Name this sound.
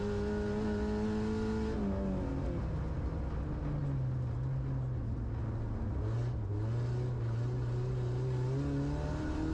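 car engine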